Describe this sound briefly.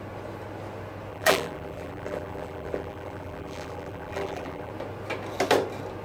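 A few sharp knocks and clicks as the parts of a stopped band saw are handled after a blade change.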